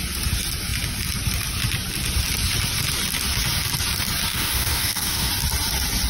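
N-gauge model of a 225 series electric train running on its track, a faint crackling of many small, quick clicks over a low rumble.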